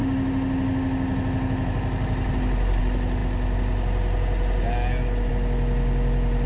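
David Brown 1490 tractor's four-cylinder diesel engine running steadily at raised revs, heard from inside the glazed cab. A steady low hum carries a held whine that eases slightly lower near the end.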